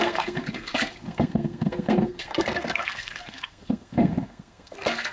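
Hands washing apples in a large aluminium basin of water, with uneven splashing and sloshing that eases off near the end.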